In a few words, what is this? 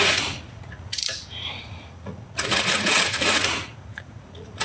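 sewing machine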